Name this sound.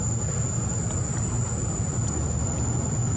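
insect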